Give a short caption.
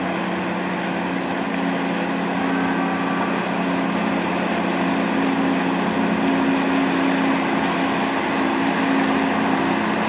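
Engines of a catamaran marine survey vessel running with a steady low drone of several held tones, growing steadily louder as the ship draws close.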